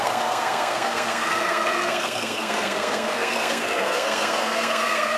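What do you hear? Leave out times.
Semi-truck tractor unit spinning donuts in a burnout: its rear tyres squeal continuously and waver in pitch, over its running engine.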